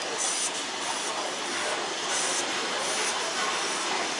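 Peppercorn A1 Pacific steam locomotive No. 60163 Tornado moving slowly under steam: a steady hiss of steam with short, louder bursts of hissing about once a second.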